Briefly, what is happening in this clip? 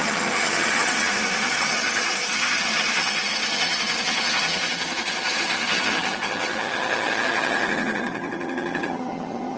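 Wood lathe spinning a bowl blank while a gouge cuts into it.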